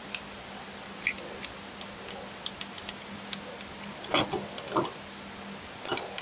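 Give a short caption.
Small sharp metal clicks and ticks, sparse and irregular, as the slide of a Rotoplast window-fitting gear is pushed back into its steel rail by hand after being riveted back together.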